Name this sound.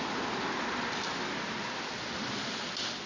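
impact wrench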